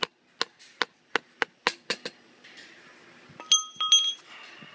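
Eight quick hammer taps, metal on metal, on the shaft at the hub of a combine reel's wheel, about three a second. About three and a half seconds in come two short ringing metallic clinks.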